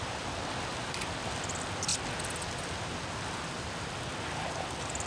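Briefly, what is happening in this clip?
Steady hiss of rain falling on wet pavement.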